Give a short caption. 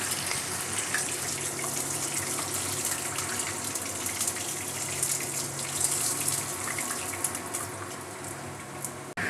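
Chicken pieces and oil sizzling in a kadai as they fry, a steady hiss.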